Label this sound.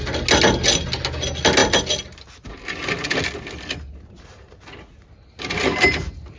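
winch rigging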